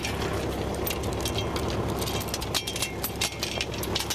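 Steel lifting chain clinking and rattling in short irregular bursts as it is wrapped around a disc harrow's frame, over the steady hum of a tractor engine idling.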